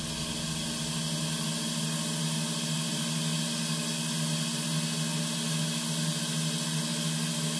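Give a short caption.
DMG Mori NTX1000 CNC turn-mill machine running inside its enclosure.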